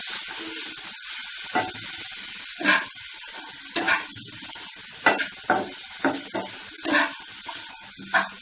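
Chicken and vegetables sizzling in a nonstick frying pan as a metal spatula stirs them, each stroke scraping across the pan about once a second.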